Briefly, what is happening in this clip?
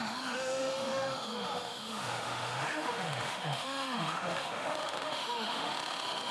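Several gas-engined RC race boats running, their engines revved over and over so the pitch keeps rising and falling, as they are launched and race across the water. Later the engines hold a steadier high pitch.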